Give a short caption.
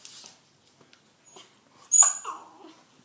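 Puppy whining.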